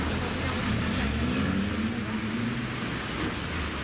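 Street traffic with a motor vehicle's engine running past, its pitch rising and then falling over the first few seconds.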